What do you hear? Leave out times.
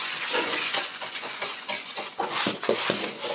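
A metal ladle clinks in a bowl of beaten egg.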